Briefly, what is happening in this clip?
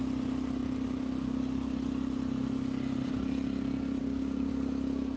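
Kuba Eland 200 quad bike's engine running while riding over a muddy dirt track.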